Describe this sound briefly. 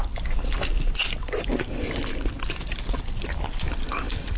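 Large red prawns being peeled and eaten close to the microphone: shells cracking and crunching under fingers and teeth, mixed with chewing. It comes as irregular crackles and clicks throughout, some louder bites standing out.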